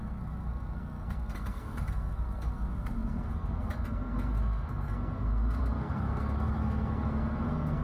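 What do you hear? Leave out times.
Mercedes-Benz Citaro II city bus engine running while the bus drives along, heard from inside the passenger cabin as a steady low drone that swells a little at times.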